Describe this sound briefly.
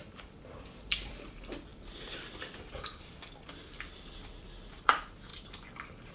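Eating sounds: fingers working food on ceramic plates, with soft wet mouth sounds and small clicks.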